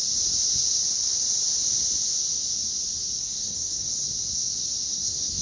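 Dense chorus of Brood X 17-year periodical cicadas (Magicicada): a loud, continuous high-pitched droning hiss with no breaks, and low wind rumble on the microphone beneath it.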